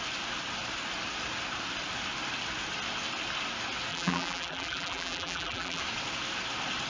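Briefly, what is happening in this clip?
Bathtub tap running steadily, water pouring into the tub as it fills, with one brief knock late on.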